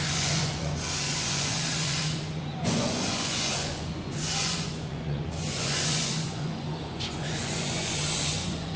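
Repeated bursts of hissing, about six, each lasting half a second to a second and a half, over a steady low hum.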